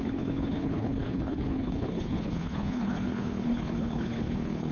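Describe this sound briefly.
Racing kart's engine at speed, heard from the driver's helmet camera through a lap.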